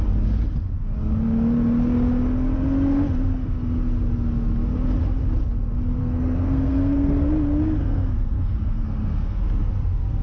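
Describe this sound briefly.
Air-cooled flat-six of a classic Porsche 911 safari rally car, heard from inside the cabin, driven hard: the engine note climbs in pitch again and again and drops back at each shift or lift, about six surges in all, over a heavy low rumble.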